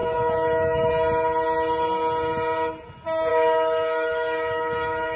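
Railway locomotive air horn sounding a long blast that breaks off about two and a half seconds in, followed at once by a second long blast; several notes sound together as a chord.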